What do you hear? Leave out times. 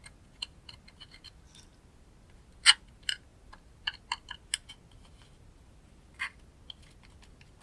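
A metal-tipped tool scraping and picking at pressed red eyeshadow in a plastic compact: irregular small scratches and clicks, some in quick runs, with short pauses between.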